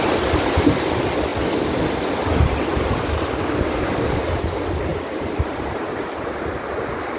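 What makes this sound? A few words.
rushing noise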